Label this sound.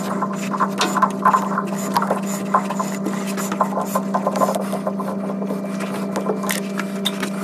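lathe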